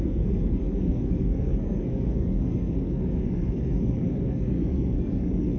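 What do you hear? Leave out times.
Airliner's underwing turbofan jet engine at climb power, heard inside the cabin: a steady, loud low rumble with a faint steady whine above it.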